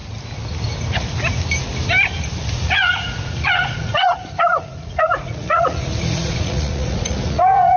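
Hunting beagle giving tongue on a scent trail: a string of short, high yelping barks, roughly one a second, ending with one longer, drawn-out cry near the end.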